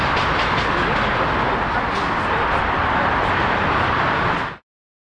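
Boeing 767 freighter's twin jet engines running loud and steady as it rolls out on the runway just after touchdown, with a steady rushing noise. The sound cuts off suddenly near the end.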